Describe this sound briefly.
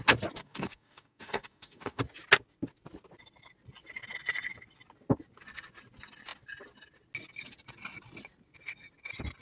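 Small cast-cement model Jersey barriers being handled, freed from foam molds and set down on a cutting mat: a string of light knocks and taps, with stretches of rubbing and scraping.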